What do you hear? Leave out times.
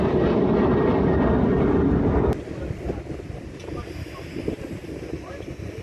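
Engine noise: a steady low drone.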